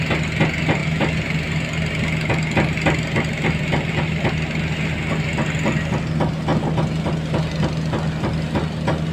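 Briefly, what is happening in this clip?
RF-10 boat engine of a new skipjack fishing boat running on its test run.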